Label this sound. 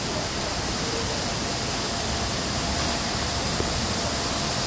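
fountain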